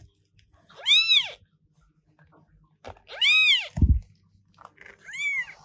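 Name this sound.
kitten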